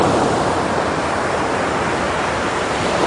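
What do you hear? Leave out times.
Ocean surf: waves washing in and drawing back in slow swells.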